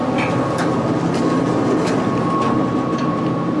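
Steady mechanical hum with a thin, steady high tone over it and a few faint clicks, around an Otis hydraulic elevator at its ground-floor landing.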